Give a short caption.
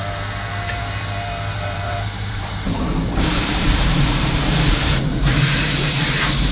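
Hermle C400 CNC machining centre.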